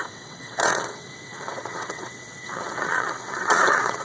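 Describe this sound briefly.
Axial SCX10 RC crawler's electric motor and gear drivetrain whirring and grinding in short throttle bursts as its tyres churn through wet sand and mud.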